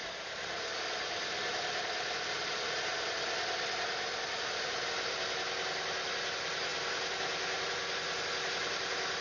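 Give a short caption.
Nissan Micra K11's four-cylinder petrol engine running on newly fitted homemade copper-core HT leads.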